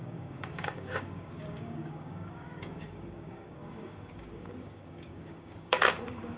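Large metal scissors snipping the wool yarn of a fluffy garland: a few short, sharp snips, the loudest about five and a half seconds in. A steady low hum runs underneath.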